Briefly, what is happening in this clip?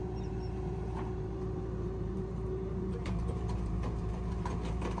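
Rear-loader garbage compactor truck running steadily with a constant drone and hum, while bulky rubbish is thrown into its hopper, making scattered knocks and clatters.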